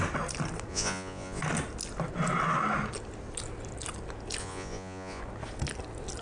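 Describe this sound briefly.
Close-up mouth sounds of a person eating rice and chicken liver and gizzard curry by hand: steady chewing with frequent small wet clicks and lip smacks.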